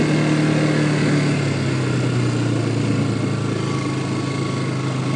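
Quad bike (all-terrain vehicle) engine running steadily while the bike is driven slowly over a muddy dirt road. The low hum holds an even pitch; an upper tone in the engine note drops away about one and a half seconds in and comes back near the end.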